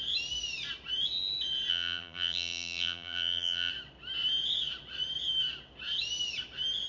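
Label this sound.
scream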